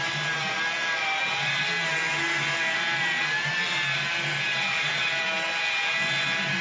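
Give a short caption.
Handheld electric polisher with a foam pad running steadily, buffing polish into a car's painted wing after dent repair.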